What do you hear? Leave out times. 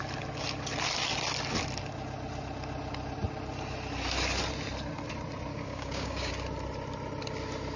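Forklift engine running steadily while its forks lift a bundle of pine boards off a truck bed.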